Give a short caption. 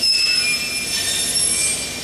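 Glass cutter scoring a line across a sheet of glass.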